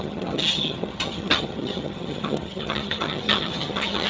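Scattered clicks and short scrapes of a knife working meat on a shawarma spit, over a steady low hum of kitchen equipment.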